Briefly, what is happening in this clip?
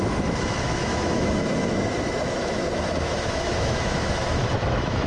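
UH-60 Black Hawk helicopter running: a steady, continuous rush of rotor and turbine noise with a steady high whine running through it.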